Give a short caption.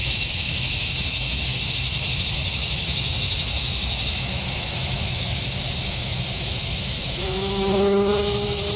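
Steady, high-pitched chorus of insects throughout.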